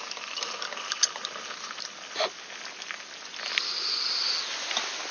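Small wood gas camping stove burning, with a few sharp crackles or clinks, over a steady high hiss that pulses evenly.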